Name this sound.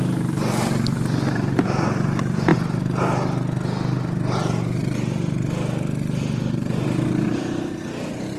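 ATV engine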